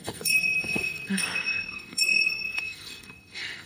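A high, steady whistled tone, sounded three times in the first three seconds, each time holding one pitch without bending, with brief soft rustling between.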